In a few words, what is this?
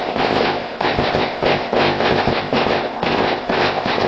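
fireworks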